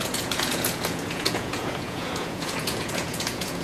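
A bite taken from a Jos Louis chocolate snack cake and chewed: faint, irregular crackly clicks as the flaky chocolate coating breaks up.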